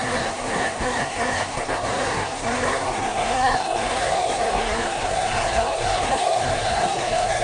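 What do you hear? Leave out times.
Stihl 070 two-stroke chainsaw ripping lengthwise through an acacia mangium log.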